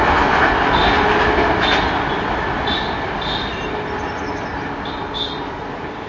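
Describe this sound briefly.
Express passenger train's coaches rolling away on the rails, the wheel and track noise fading steadily as the train recedes.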